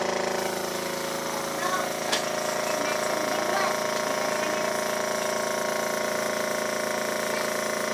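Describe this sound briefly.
Small airbrush compressor running with a steady hum while the airbrush sprays tattoo paint through a stencil onto skin.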